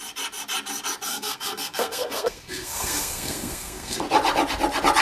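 A narrow strip of sandpaper drawn quickly back and forth through the carved openings of a small wooden pendant, making rasping strokes about five a second, with a smoother steady rub for a moment midway.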